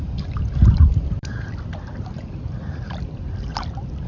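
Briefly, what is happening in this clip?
Swimming-pool water lapping and splashing gently around an inflatable baby float, with scattered small splashes over a low rumble.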